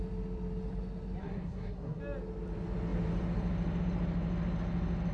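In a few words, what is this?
tow tug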